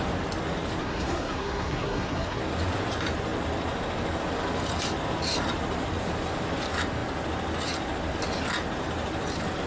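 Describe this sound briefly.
Razor-blade scraper scraping old grip residue off a metal bicycle handlebar in short, irregular strokes, heard as scattered light scrapes and clicks.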